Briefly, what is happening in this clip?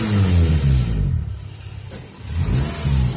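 Honda Civic's D16 VTEC four-cylinder engine revved in about nine quick blips, each rev climbing and falling back.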